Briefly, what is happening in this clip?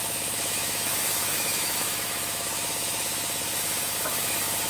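Band sawmill running steadily as sengon logs are fed through the blade, sawing them into beams: a loud, even mechanical drone with many steady tones over a constant hiss.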